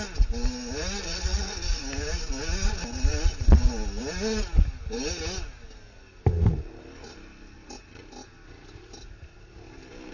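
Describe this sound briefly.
Off-road motorcycle engine revving hard, its pitch rising and falling quickly as the throttle is worked over rough ground, with scraping and clatter.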